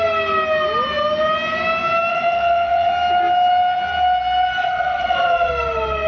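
Fire engine siren wailing loudly, two siren tones overlapping. One holds a high wail that slowly rises and falls, while the other sweeps downward and snaps back up, once early on and again as it falls near the end.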